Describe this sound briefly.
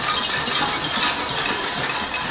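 A crowd banging pots and pans in a casserole protest, a dense, unbroken clatter of metal strikes.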